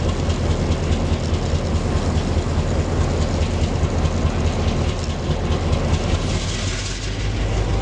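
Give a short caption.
Three EMD diesel locomotives running in multiple, their engines droning steadily at low speed, with wheels clattering over the yard's rail joints as they roll through.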